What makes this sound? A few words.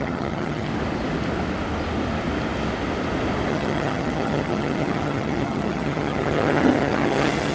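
ocean waves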